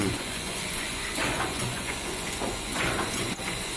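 Three-dimensional cellophane overwrapping machine running, a steady mechanical hiss with a short stroke of the mechanism twice, about a second and a half apart.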